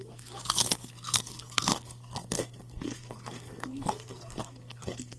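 Crunching of a Mamee Monster dry noodle snack being bitten and chewed, with several loud crunches in the first couple of seconds and softer chewing after.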